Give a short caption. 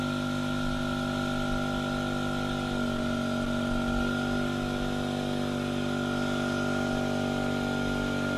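A red 1-horsepower pancake air compressor running loud, rated at about 90 decibels: a steady motor-and-pump hum carrying several held tones.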